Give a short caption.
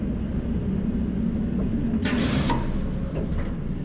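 Steel roller coaster train rolling slowly along the brake run into the station: a steady low rumble of its wheels on the track.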